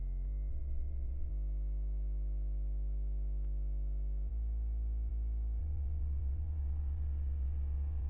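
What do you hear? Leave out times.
American Bass Titan 1244 subwoofer in a sealed box playing a stepped bass test sweep, driven hard by an amplifier under a power test.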